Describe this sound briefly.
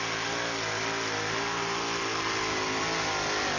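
Supercharged engine of a light modified pulling tractor running at full throttle under load through a pull, its pitch wavering up and down.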